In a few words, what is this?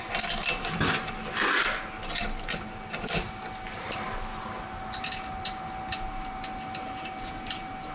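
metal clamp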